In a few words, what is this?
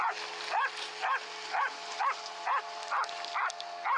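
dog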